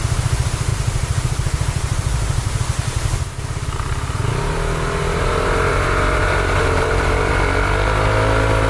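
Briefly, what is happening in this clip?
Motorcycle engine idling with a fast low pulse.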